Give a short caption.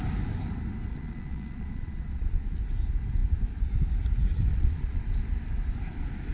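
Road traffic, cars passing along a street over a steady low rumble.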